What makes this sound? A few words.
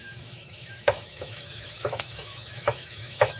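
frying garlic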